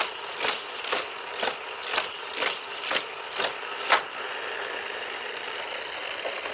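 Hot Wheels Criss Cross Crash booster running, its motor whirring steadily while a die-cast car zips through its spinning wheels about twice a second. About four seconds in comes one louder strike, then the cars stop coming and the motor whirs on alone as the voltage is turned up to nearly 10 volts.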